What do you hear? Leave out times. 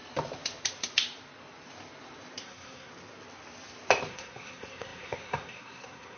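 Wooden rolling pin knocking and clicking against a rolling board as paratha dough is rolled out: scattered sharp knocks.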